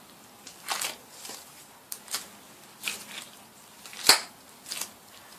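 Hands in thin plastic gloves pulling portions off a soft yeast dough: a string of short crinkles and soft tearing sounds, about ten in all, with one sharper tap on the countertop about three and a half seconds in.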